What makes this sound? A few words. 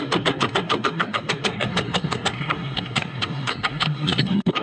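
hand tools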